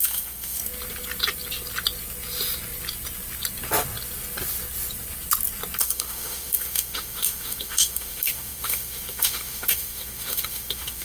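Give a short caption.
Close-miked chewing of pan-fried dumplings.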